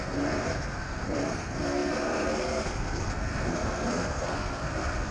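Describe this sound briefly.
Beta 250RR two-stroke enduro motorcycle engine, ridden hard, its pitch rising and falling over and over as the throttle is opened and closed and the gears change.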